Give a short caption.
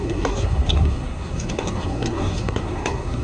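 Tennis ball being struck by racquets in a serve and rally on a hard court: sharp pops of strings hitting the ball.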